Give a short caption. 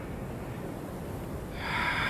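Steady outdoor ambience with a few faint high chirps.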